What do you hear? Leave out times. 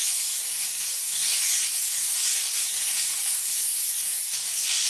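CNC mill drilling a pin hole with a small carbide drill under coolant: a steady hiss of coolant spray over the steady hum of the spindle.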